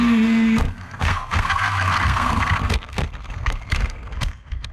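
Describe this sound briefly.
Racing motorcycle engine, heard from on board, held at steady high revs.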